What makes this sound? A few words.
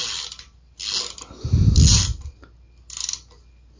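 ratchet wrench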